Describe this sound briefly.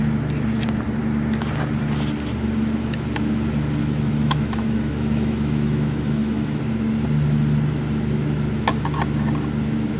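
Scattered light metallic clicks and taps as a small keeper clip is worked onto the throttle linkage of a Ford two-barrel carburetor, over a steady low background hum.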